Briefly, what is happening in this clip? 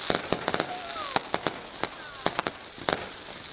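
Fireworks going off: a rapid, irregular string of sharp bangs and crackles.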